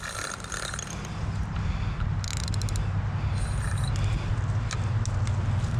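Fishing reel being cranked to reel in a hooked fish: a steady mechanical drone from the turning reel, with a quick run of sharp clicks about two seconds in and a few single clicks near the end.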